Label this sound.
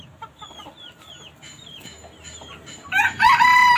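rooster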